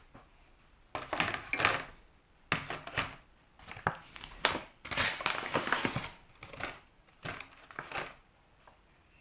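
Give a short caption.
Crinkling and rustling of a flour bag in irregular bursts as flour is scooped out with a measuring cup, with a few light sharp knocks.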